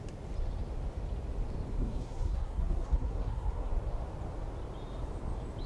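Outdoor woodland ambience: a steady low rumble, typical of wind on the microphone, with a few faint, short bird calls.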